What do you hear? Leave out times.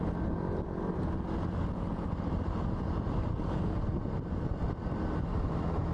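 Motorcycle engine running at road speed under heavy wind noise on the camera's microphone.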